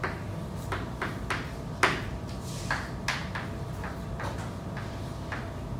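Chalk on a chalkboard as words are written: a string of irregular sharp taps and short scrapes, the loudest about two seconds in, over a steady room hum.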